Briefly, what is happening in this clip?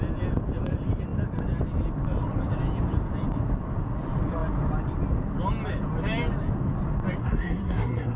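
Steady low rumble of road and wind noise inside a moving car, with faint voices over it.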